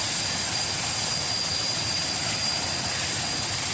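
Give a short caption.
Erickson S-64 Air-Crane heavy-lift helicopter running steadily: a high, continuous turbine whine from its twin turboshaft engines over an even rumble of engines and rotor.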